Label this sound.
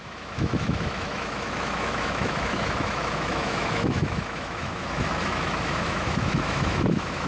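diesel truck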